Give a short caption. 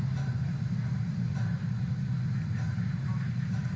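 Steady low rumble of the Falcon 9 first stage's nine Merlin engines during ascent, throttled down ahead of max dynamic pressure.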